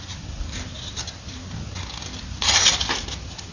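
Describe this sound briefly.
Trading cards slid one at a time from the front of a small hand-held stack to the back: faint papery swishes and light clicks.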